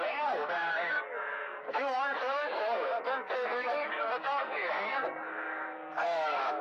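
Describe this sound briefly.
CB radio receiving skip on channel 28: several distant stations talking over one another through the receiver's speaker, hard to make out.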